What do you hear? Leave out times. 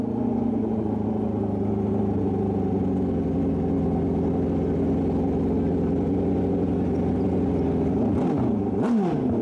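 Drag-racing motorcycle engine held at high, steady revs during a burnout.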